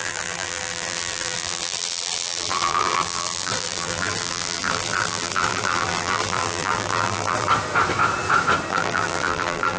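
Miniature live-steam locomotive pulling away: a loud burst of steam hiss, then exhaust chuffs that quicken to about four a second as it gathers speed, fading near the end as the carriages roll past.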